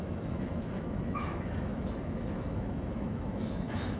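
Steady low rumble of a ferry's engines and machinery, heard from inside the passenger cabin.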